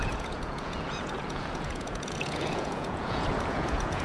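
Steady rush of wind on the microphone and shallow surf water washing around a wading angler, with faint scattered ticks throughout.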